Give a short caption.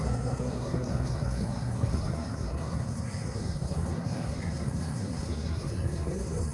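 Insects chirping steadily: short high chirps repeat at an even pace.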